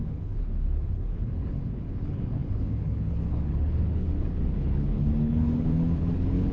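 A TransJakarta city bus running, heard from inside the cabin: a heavy, steady low rumble of engine and road. From about five seconds in, a whine rises in pitch as the bus picks up speed.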